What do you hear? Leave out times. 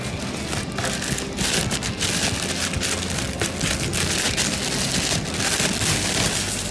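Clear plastic bag crinkling and rustling as it is pulled off a speaker.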